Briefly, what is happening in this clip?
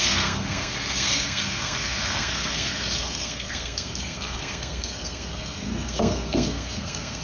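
Handheld shower spraying water over a dog being bathed.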